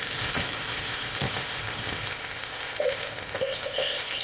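Wood campfire crackling and hissing, with two sharp pops about half a second and one and a half seconds in. From about three seconds, a wooden spatula scrapes a cast-iron skillet in short squeaky strokes.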